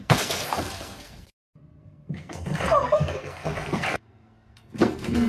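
Bathwater splashing and sloshing as a soaked cat thrashes in a tub, in three stretches that stop abruptly.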